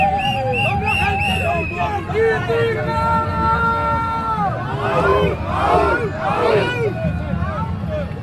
Occupy Brussels - Boulevard Simon Bolivar
Schaerbeek, Belgium, 15 October 2011